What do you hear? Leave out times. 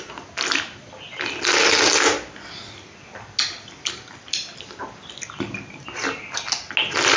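A person slurping watery rice (phena bhat, rice in its starch water) straight from a steel plate.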